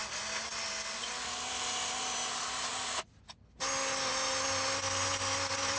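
Cordless drill spinning a sanding bit against a copper pipe stub on a refrigerator compressor, cleaning the copper bright before it is soldered. The drill runs with a steady whine, stops for about half a second a little past three seconds in, then starts again.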